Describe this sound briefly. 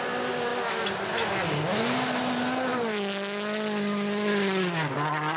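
Hyundai i20 Coupe WRC rally car's turbocharged 1.6-litre four-cylinder engine running at high revs.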